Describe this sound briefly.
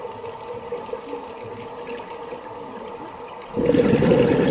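Underwater recording of a scuba diver breathing.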